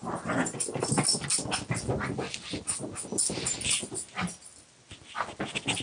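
Shih Tzus playing: dog sounds among irregular scuffling and clicks, busiest in the first four seconds, with a short pause about a second before the end.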